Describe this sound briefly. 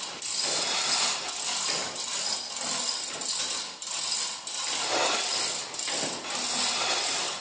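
A manual chain hoist being hauled: the chain rattles through the block and the ratchet pawl clicks on and on, with brief pauses.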